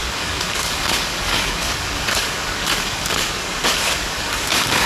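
Machetes slashing through undergrowth and leaf litter: a run of short, sharp cuts, one about every half second to a second.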